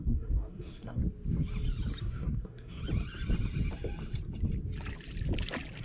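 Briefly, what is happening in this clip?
Small waves lapping and slapping against a bass boat's hull under a faint steady hum.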